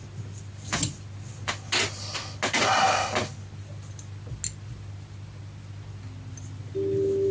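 Small steel parts of a SIG Sauer 516 rifle's bolt carrier group clicking as they are handled on a cloth: a few sharp metallic clicks and a short sliding rustle about two and a half seconds in. A faint steady tone comes in near the end.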